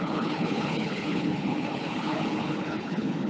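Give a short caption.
Keikyu 1000-series electric commuter train arriving and running slowly past on the rails, its noise growing as the cars come alongside.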